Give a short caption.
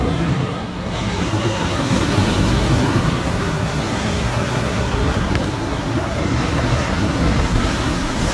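Small waves washing onto a sandy beach.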